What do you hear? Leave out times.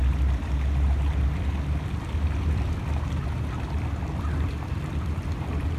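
Wind rumbling on a phone's microphone in an uneven low drone, over a faint hiss of flowing creek water.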